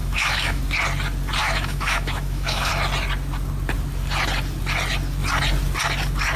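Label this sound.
spoon mixing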